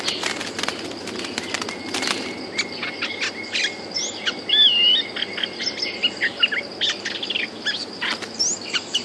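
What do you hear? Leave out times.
Bulbuls calling in short whistled, gliding notes while a wild bulbul's wings flutter and its feet knock against a hanging bamboo decoy cage.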